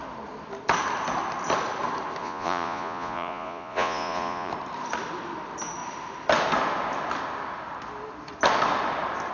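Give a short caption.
Paddleball rally on an indoor court.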